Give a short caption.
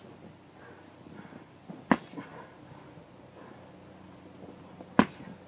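Gloved punches on a leather speed bag hung under a wooden rebound board: sharp smacks in short, irregular clusters of two to four hits with pauses between, not a steady speed-bag rhythm.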